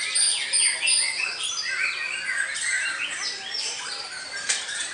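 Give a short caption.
Several caged white-rumped shamas singing at once: many loud, overlapping whistled and warbled phrases that never pause.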